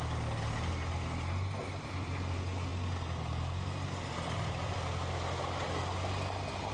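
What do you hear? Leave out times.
1953 Ford NAA Jubilee tractor's four-cylinder gasoline engine running steadily at low speed as the tractor drives.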